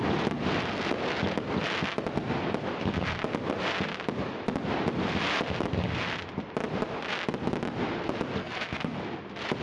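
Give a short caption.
Fireworks going off in quick succession.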